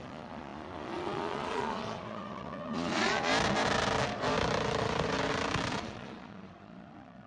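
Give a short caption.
Drift car sliding through corners, its engine revs climbing and dropping over and over as the throttle is worked, with tyres screeching.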